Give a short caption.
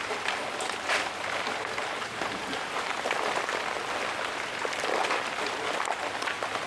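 Steady rain, an even hiss with scattered sharp taps of single drops landing close by.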